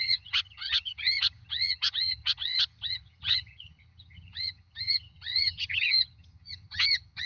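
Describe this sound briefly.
Sooty-headed bulbul giving its harsh distress scream.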